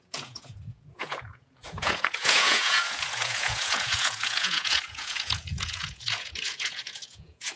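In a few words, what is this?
gravel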